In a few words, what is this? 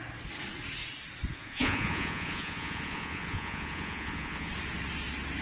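pump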